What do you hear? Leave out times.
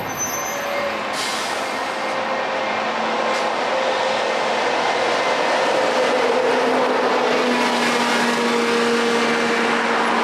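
Diesel double-decker bus approaching along the road and passing close by, its engine growing steadily louder with a steady hum.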